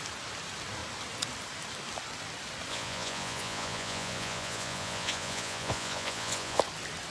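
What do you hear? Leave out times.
Steady rain falling, with scattered drops ticking close by.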